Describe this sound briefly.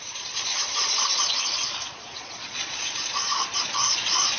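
Aerosol carburettor cleaner spraying onto a throttle body, cleaning its bore. The hiss starts with a short burst.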